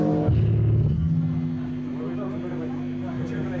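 Stage amplifiers humming steadily between songs, with a short chord and a few low bass-guitar notes in the first second, under crowd voices.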